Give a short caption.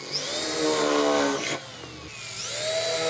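Electric drill boring into sheet steel in five bursts, its pitch rising as it spins up and falling away as each burst ends.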